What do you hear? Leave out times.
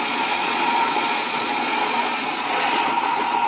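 Drill press drilling through a plywood template into steel plate. A few knocks come first.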